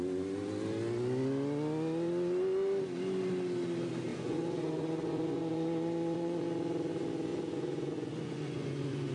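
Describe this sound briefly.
Suzuki GSX-R sportbike's inline-four engine running as the bike is ridden at low speed.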